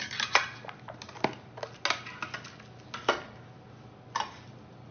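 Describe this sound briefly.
Metal fidget spinners and round metal tins and lids clinking and clattering as they are handled and set down on a table.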